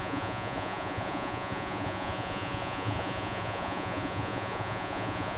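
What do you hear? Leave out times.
A diesel railcar's engine idling, a steady low hum, under the even hiss of steady rain.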